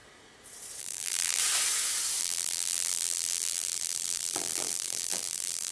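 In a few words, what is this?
frying meat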